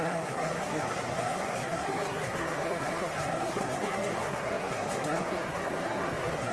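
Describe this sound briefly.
Metal lathe running, turning a small aluminium part held in a square collet: a steady motor-and-spindle hum with a constant whine.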